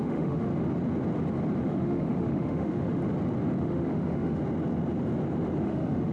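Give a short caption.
Steady cabin noise of a jet airliner in cruise: the even rush of engines and airflow heard from inside the cabin.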